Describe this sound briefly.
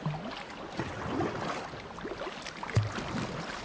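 Kayak paddle strokes splashing in a shallow river, with water rippling over a riffle around the hull and gusts of wind buffeting the microphone now and then.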